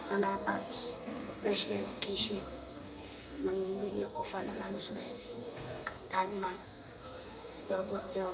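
Crickets chirping in a steady, unbroken high trill, with faint low voice-like sounds coming and going underneath.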